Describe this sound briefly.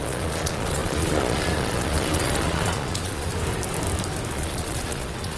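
Freight train's boxcars rolling past close by: a steady rumble and rattle of steel wheels on rail.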